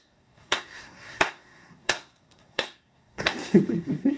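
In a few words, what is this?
hand slap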